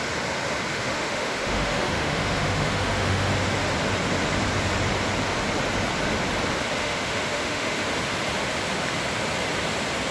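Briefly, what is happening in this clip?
Steady rush of moving water, a broad even hiss.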